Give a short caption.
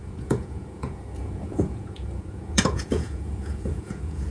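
Flour being scooped with a cup out of a plastic tub and tipped into a plastic mixing bowl: scattered light taps and knocks of the cup against the tub.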